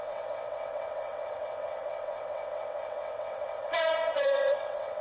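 DCC sound decoder in a model Class 66 diesel locomotive, playing the engine idling steadily. About three and a half seconds in, the two-tone horn sounds: a short high note followed by a slightly longer lower one.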